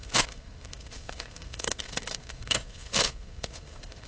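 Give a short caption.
Masking tape being pulled, torn and pressed down: a string of short, sharp rips and clicks.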